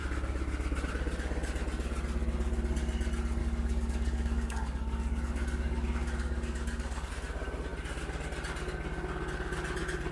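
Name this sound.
chopper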